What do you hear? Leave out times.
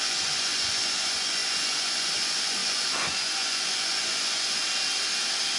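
Vacuum running through a hose hooked to a hand sanding block.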